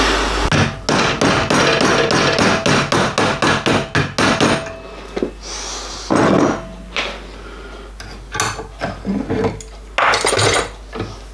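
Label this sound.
hammer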